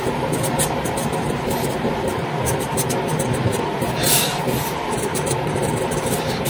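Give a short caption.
Fountain pen nib scratching on paper in short strokes as Chinese characters are written, over a steady low hum.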